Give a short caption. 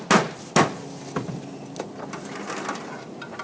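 Aluminum metal roof shingles being fastened down with clips: irregular sharp metallic strikes, some in quick clusters.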